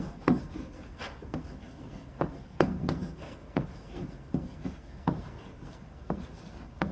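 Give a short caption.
Chalk writing on a wooden blackboard.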